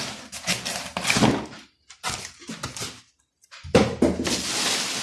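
Cardboard box flaps being opened and handled, with a string of knocks and scrapes. After a brief gap, a dense crinkling of the clear plastic wrap as it is pulled and bunched up around the machine inside the box.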